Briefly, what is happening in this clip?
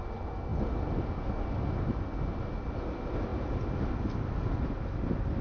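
A car driving: a steady deep rumble of road and wind noise, with a faint steady whine above it.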